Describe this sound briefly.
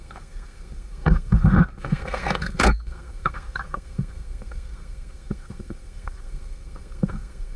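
Footsteps crunching and scraping over loose stony rubble on a steep trail, with irregular clatters of stones underfoot.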